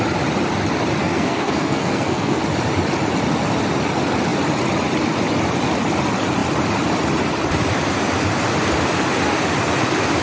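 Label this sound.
river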